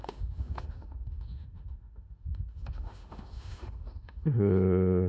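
Paper instruction sheet crinkling and rustling as it is handled and unfolded, with a man's short hummed "hmm" about four and a half seconds in, the loudest sound here.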